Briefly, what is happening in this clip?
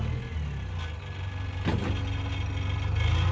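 Heavy diesel engine running, revving up and easing off a few times.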